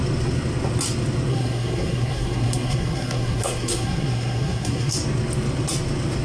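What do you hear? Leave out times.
Scattered light clicks and clinks of hands working on the Eschmann TD 311 electrosurgical unit's front panel and case as it is being opened, over a steady low hum.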